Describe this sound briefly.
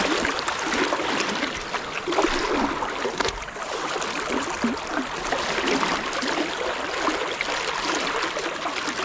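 Fast-flowing river water rushing steadily, a continuous even noise.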